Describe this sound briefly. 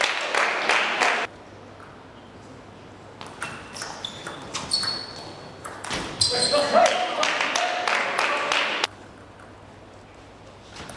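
Table tennis points being played: the celluloid ball clicking off the bats and the table in rapid, irregular rallies, echoing in a large hall, with bursts of spectators' voices between points.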